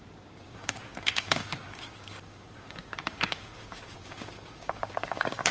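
Spice containers shaken and tapped over a pan, giving clusters of quick clicks and rattles about half a second in, briefly in the middle and more densely in the last two seconds, over a faint low hum.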